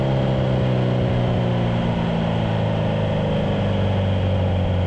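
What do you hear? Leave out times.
Car engine heard from inside the cabin.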